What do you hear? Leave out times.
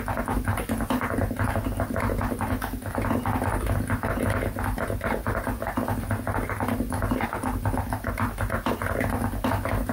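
Continuous quiet typing on a Xinmeng M67 mechanical keyboard fitted with lubed TTC Silent Bluish White silent switches and PBT doubleshot keycaps, in a gasket-mounted aluminium case with a polycarbonate plate: a steady stream of soft, muted keystrokes.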